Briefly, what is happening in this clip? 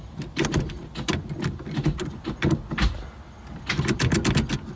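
Racespec billet short-shift box being run through the gears by hand, its cables freshly connected: a string of sharp metallic clicks and clunks as the lever moves between gates.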